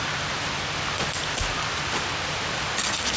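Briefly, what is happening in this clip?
Dry tinder and a bundle of thin twigs rustling and crackling as a small campfire is being lit.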